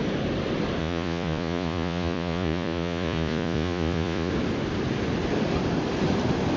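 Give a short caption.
Sea surf washing over shoreline rocks, a steady rushing with wind on the microphone.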